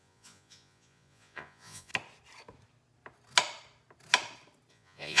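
Kitchen knife chopping peeled potatoes on a wooden cutting board: about six sharp, irregular knocks of the blade hitting the board, starting about one and a half seconds in.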